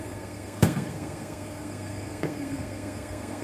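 Shuttlecock struck back and forth in a rally: a sharp hit about half a second in and a fainter one about a second and a half later.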